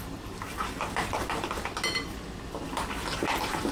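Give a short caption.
Metal spoon stirring thick green-pea and semolina idli batter in a bowl: irregular soft scrapes and taps of the spoon through the batter and against the bowl.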